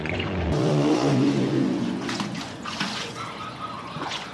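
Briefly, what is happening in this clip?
Swimming-pool water lapping and dripping around people ducking under for a breath-holding contest, with scattered small splashes and drips.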